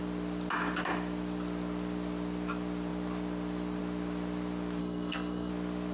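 Two sharp knocks on a wooden cutting board about half a second in, then a faint tick near the end, over a steady low hum.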